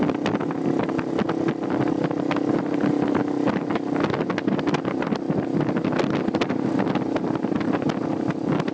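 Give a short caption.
Yamaha Serow 225's air-cooled single-cylinder four-stroke engine running at a steady cruising speed, heard from the saddle, with wind rushing over the microphone.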